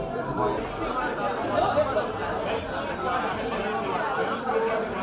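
Several people talking at once in a large hall, overlapping indistinct chatter with no single clear voice.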